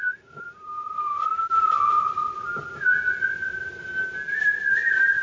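A person whistling a slow tune: long held notes that step up and down in pitch, with short breaks between phrases.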